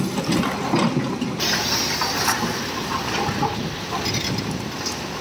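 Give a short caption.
Heavy diesel machinery running steadily at a truck-loading site.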